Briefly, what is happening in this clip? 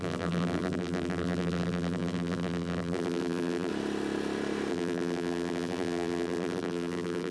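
Pulsar GX400BN dual fuel inverter generator running on gasoline, a steady engine drone.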